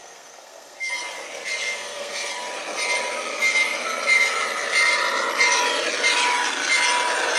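G-scale model freight train rolling across a metal truss bridge, starting about half a second in: wheels clicking at a regular pace over the track with a steady high whine underneath.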